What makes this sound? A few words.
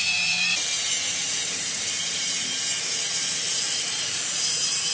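angle grinder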